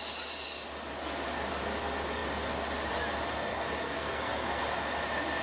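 KiHa 47 diesel railcars pulling out of a station and rolling slowly past. The noise of the wheels and cars is steady, with the diesel engine running low underneath.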